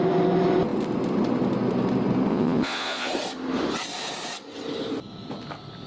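Machinery in a silicone kitchenware factory, heard in short cuts: first a steady machine hum with a whine from the silicone roll mill, then dense mechanical noise, a stretch of loud hissing, and finally quieter clicks and rubbing as molded silicone lids are handled.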